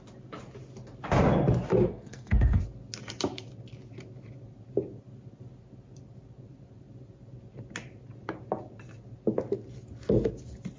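Kitchen handling sounds: a few heavy thumps about one and a half to two and a half seconds in, fitting a refrigerator door shutting and things set down on the counter, then scattered lighter clicks and knocks, with a plastic bottle's flip-top cap clicked open near the end.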